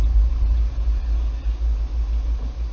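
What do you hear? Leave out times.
BMW E92 M3 with its V8 engine driving slowly, heard from inside the cabin.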